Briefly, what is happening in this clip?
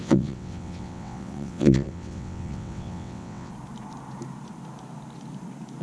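Handling noise on a kayak as a landed fish is held and unhooked.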